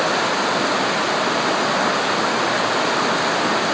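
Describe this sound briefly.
Shallow river running over a cobble bed: a steady, unbroken rush of water.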